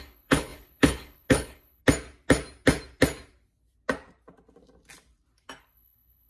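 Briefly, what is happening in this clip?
Poly maul striking a slot punch through leather on a granite slab to cut a belt slot.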